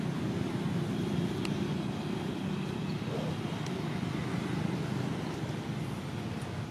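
Steady low background rumble, like distant traffic, with a few faint clicks.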